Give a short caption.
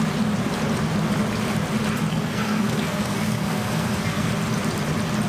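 Hot oil sizzling steadily in large deep-fryers as battered chicken fries, over a steady low hum, with a few faint clicks.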